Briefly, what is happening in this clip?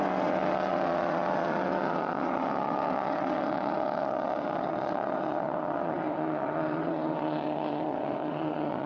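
Racing powerboat engines running at speed as the boats pass.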